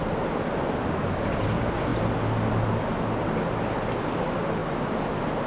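Steady rushing of a shallow mountain river's current.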